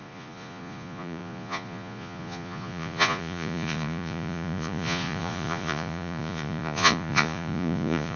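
Sharp metal clicks and snaps as the Jeep 4.0's throttle cables are pried off the throttle body linkage and cable bracket with a screwdriver. A steady low hum runs underneath.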